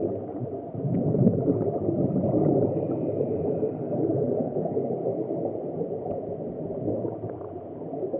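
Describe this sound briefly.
Scuba regulator exhaust bubbles gurgling underwater: a muffled, continuous bubbling that swells and fades irregularly.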